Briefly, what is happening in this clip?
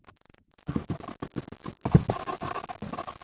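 Scratching and rustling handling noise on a gun-mounted camera as the airsoft player moves, in irregular bursts.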